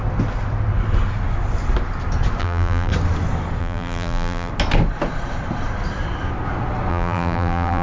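Rumbling handling noise from a camera carried against a shirt, fabric rubbing on the microphone, with one sharp knock just before five seconds in.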